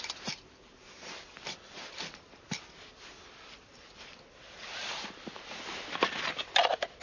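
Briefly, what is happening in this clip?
Camping stove being set up by hand.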